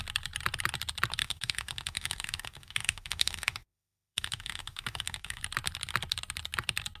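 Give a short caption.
Fast, continuous typing on a Keychron Q1 Knob, an aluminium-cased, gasket-mounted mechanical keyboard fitted with Gateron Red linear switches: a dense run of key clacks.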